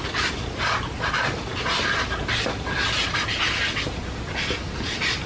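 Dry-erase markers writing on paper: faint, irregular scratchy strokes as two answers are written out.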